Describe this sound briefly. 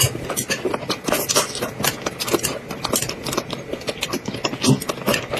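Someone eating braised pork belly: chewing, with many quick, irregular clicks and smacks from the mouth.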